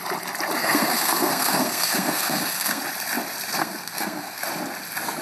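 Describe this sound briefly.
Springer spaniel wading and splashing through shallow lake water.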